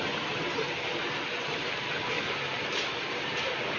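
Small rock waterfall splashing steadily into a koi pond, with two brief clicks about three seconds in.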